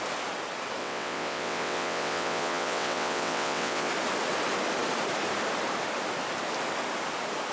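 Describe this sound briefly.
Steady rushing sound of sea surf with no distinct breaks, swelling slowly and easing a few times.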